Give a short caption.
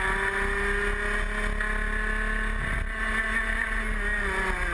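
Rotax Max Senior 125cc two-stroke single-cylinder kart engine at racing speed, heard from on board: the revs climb on the straights and drop sharply under braking into corners, several times over.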